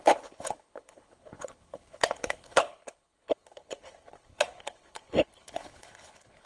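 Thin plastic water bottle crackling and crinkling as scissors are jabbed through it and cut holes in its bottom: an irregular run of sharp snaps and crinkles, with a short pause about three seconds in.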